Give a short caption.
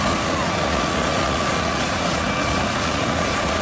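MD 902 Explorer air ambulance helicopter running on the ground with its main rotor turning: a steady turbine whine over a rapid, even rotor beat.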